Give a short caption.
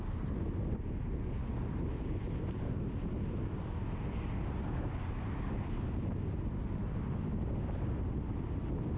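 A car driving on a wet road in the rain.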